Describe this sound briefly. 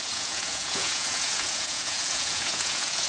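Cubed eggplant and potato sizzling steadily in hot oil in a nonstick frying pan as a wooden spatula stirs them, with a few sharp clicks of the spatula against the pan.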